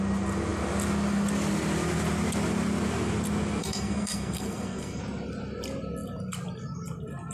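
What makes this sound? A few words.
dishes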